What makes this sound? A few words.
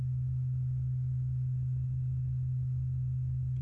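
lathe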